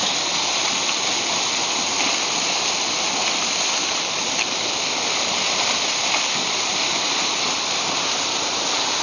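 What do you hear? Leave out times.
Steady rushing and splashing of a small mountain waterfall, its thin streams falling down a rock face and running over boulders below. The sound is an even, hissy wash with no change in strength.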